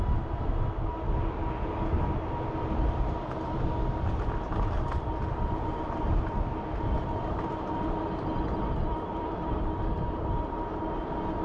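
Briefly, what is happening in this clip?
Steady low rumble of wind and rolling noise while riding a bicycle, with a constant whine held at a middle and a higher pitch.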